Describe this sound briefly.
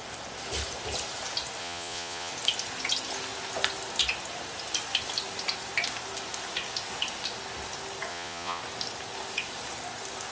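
Hot oil sizzling and crackling around a thin buñuelo dough round deep-frying in a skillet.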